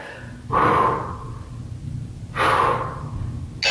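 A woman breathing out hard twice, about two seconds apart: effortful breaths during a seated twisting core exercise. A sharper, brief sound comes near the end.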